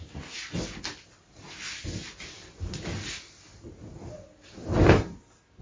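Cotton bedsheet rustling as it is handled and shaken out over a bed, a series of soft whooshes with one louder flap of the sheet about four and a half seconds in.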